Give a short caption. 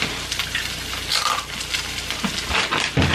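Close-miked mukbang eating sounds: Takis rolled tortilla chips dipped in melted cheese crunching and being chewed.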